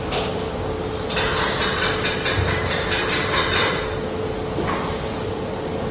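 Quick, light metallic clicking, about five clicks a second for a couple of seconds, from hands working small metal parts at the engine of a vintage BMW R42 motorcycle; the engine is not running.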